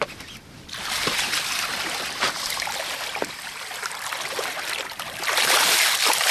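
A hooked largemouth bass thrashing and splashing at the surface of the lake, with a louder rush of splashing and dripping water near the end as the fish is swung out of the water.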